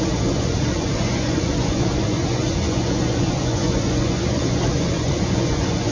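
Steady low background rumble with no distinct events, a constant hum with most of its weight in the low range.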